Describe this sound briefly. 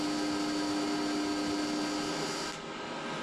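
TIG welding arc on thick steel plate.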